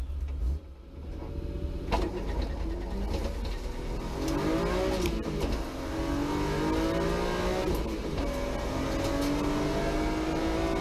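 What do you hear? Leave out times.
BMW S50B30 3.0-litre straight-six in an E36 Compact, at full throttle, heard from inside the cabin. The engine note climbs and drops back several times as it is shifted up through the five-speed H-pattern gearbox.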